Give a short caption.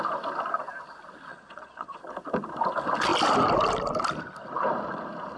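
Splashing and rushing water as a polo boat capsizes and is hand-rolled back upright, the boat-mounted camera going under the surface.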